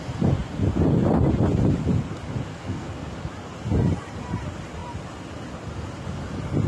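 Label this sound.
wind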